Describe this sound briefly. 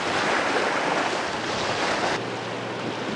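Water rushing along a motoring sailing yacht's hull, with wind on the microphone.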